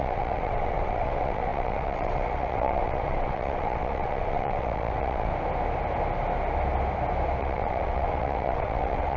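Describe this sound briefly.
Interior running noise of a Volvo Super Olympian double-decker bus heard from its upper deck: steady engine and road noise, with tyres on a wet road.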